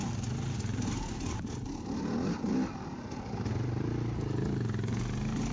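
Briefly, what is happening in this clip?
A motor vehicle's engine running and revving up and down repeatedly under a steady hiss.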